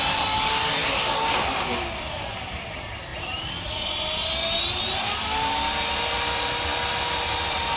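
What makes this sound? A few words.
RC helicopter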